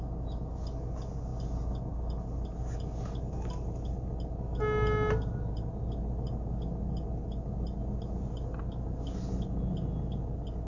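Steady low traffic noise with a faint, regular ticking, and a vehicle horn honking once, briefly, about four and a half seconds in.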